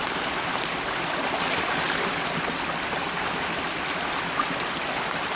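Steady rush of running water, as from a small snowmelt stream.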